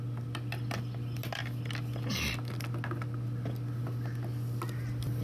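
Small plastic toy figures and pieces tapping and clicking on a wooden tabletop as they are handled, irregular light clicks with a brief rustle about halfway through, over a steady low hum.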